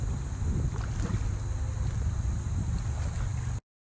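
Wind rumbling on the microphone over water sloshing and lapping around legs wading in a shallow river, with a steady high hiss and a few faint splashes. It cuts off abruptly near the end.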